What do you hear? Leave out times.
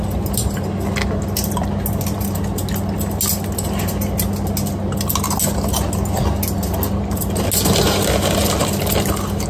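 Plastic spoon clicking and scraping in a plastic tub of beans, scattered light clicks that come thicker at times, over a steady low hum.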